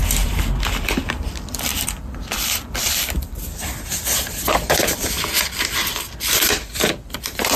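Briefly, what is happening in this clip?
Hands handling a plastic bubble mailer and a paper sticker sheet: irregular crinkles and rustles, with the ripping sound of a sticker being peeled from its backing and pressed onto the mailer.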